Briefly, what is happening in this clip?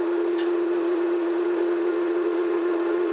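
A steady machine hum with one strong, constant whining tone, running unchanged throughout.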